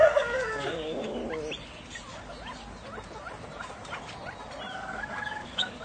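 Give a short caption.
Fowl clucking and calling.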